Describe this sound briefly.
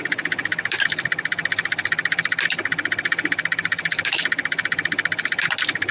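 Small hobby side cutters snipping pieces off a model brick strip.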